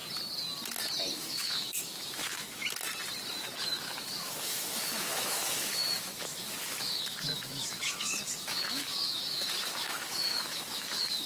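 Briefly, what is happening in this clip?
A small bird chirping over and over in short high notes.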